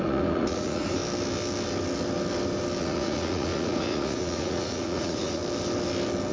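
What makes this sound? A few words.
nippers, sander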